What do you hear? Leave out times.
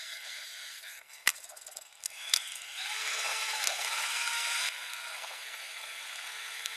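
Handheld propane torch hissing as its flame is held into the coal of a forge to light it.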